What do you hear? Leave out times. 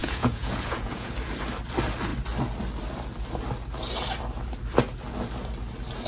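Hands squeezing and kneading a thick foamy paste of Ajax cleanser, Tide powder and boiled bar soap in a metal bowl, working a sponge through it: wet squishing with a continuous crackle of foam and many irregular small pops.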